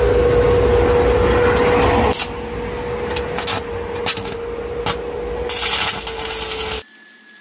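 Welding arc crackling over a steady machine hum, stopping about two seconds in. The hum carries on under a series of sharp metal taps and clinks, then everything cuts off abruptly near the end, leaving a quiet background.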